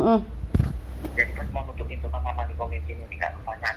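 Speech coming through a mobile phone's speaker during a call, with a single knock just under a second in and a low hum underneath for a couple of seconds.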